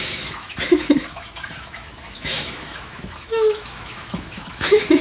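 A fabric blanket swishing and rustling as a Bengal kitten drags it over carpet and a rug, in several separate pulls, with a few short vocal sounds in between.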